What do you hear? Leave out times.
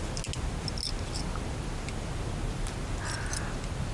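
Fishing tackle being handled by hand at a reel: a few scattered light clicks and ticks.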